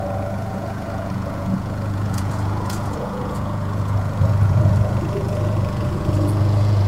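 A faint, steady low hum, with a short louder rumble about four seconds in and a few light clicks.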